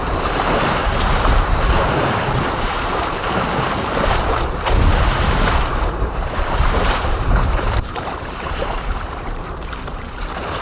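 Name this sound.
wind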